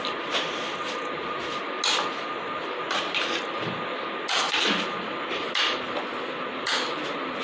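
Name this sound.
spoon and bowl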